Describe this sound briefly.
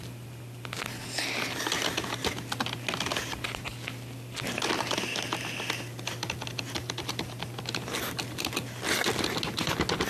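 Keys of a new Genius keyboard being pressed in irregular clicks, mixed with crinkling of its plastic wrapping film as it is handled.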